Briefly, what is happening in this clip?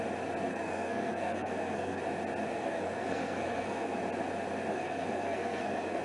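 Steady hissing background noise with a low hum under it, with no distinct events.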